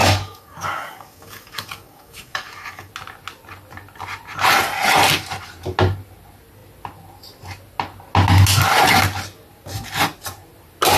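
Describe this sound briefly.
Handling noise of a CPU cooler being set onto a motherboard and cables being moved on a workbench: irregular clicks, taps and short scrapes of plastic and metal, with a few louder knocks and rustles scattered throughout.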